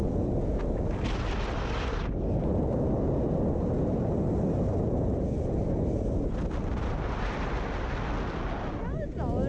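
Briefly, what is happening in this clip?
Heavy wind rumble buffeting a GoPro Hero5 Black's microphone during a fast ski run. A few short hisses of skis scraping the snow break through.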